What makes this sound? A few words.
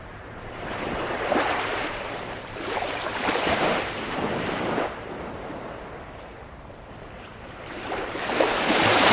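sea waves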